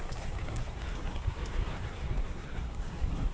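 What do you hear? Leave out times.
Steady rain, with a loud low rumble underneath and scattered small ticks of drops.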